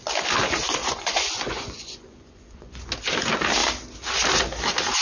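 Paper pages of a handmade journal rustling as hands turn a page and smooth the spread flat. The rustling comes in several bursts, with a short pause a little after two seconds and the loudest burst near the end.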